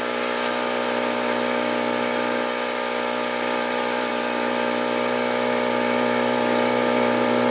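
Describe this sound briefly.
A boat's engine running steadily, with a steady hum.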